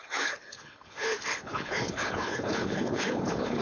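Three people sprinting off across grass at a race start: a short shout near the start, then a rising rush of noise with scattered thuds.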